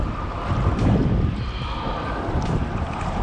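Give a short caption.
Wind buffeting the microphone while a Penn spinning reel is cranked under load, reeling in a hooked stingray.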